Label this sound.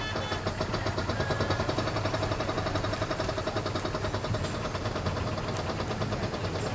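boat engine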